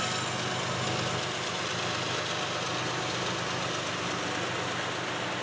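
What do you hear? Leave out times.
A CSX GE ES44-series diesel-electric locomotive working a freight train.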